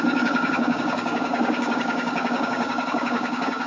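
Electric sewing machine running fast and steady, stitching a straight seam through cotton fabric, its needle strokes making a rapid, even patter over a constant motor hum.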